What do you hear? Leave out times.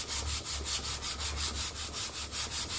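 Kawasaki FH721D aluminium cylinder head being lapped by hand, rubbed back and forth on wet sandpaper laid on a flat plate: a steady rasping scrape. The lapping flattens the head's badly warped gasket face.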